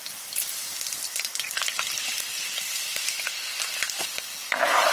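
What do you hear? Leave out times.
Food frying in hot oil in a cooking pan for a curry, crackling with scattered pops.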